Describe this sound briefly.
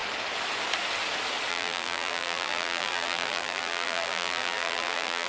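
Steady hiss of rain falling, with scattered light taps of drops.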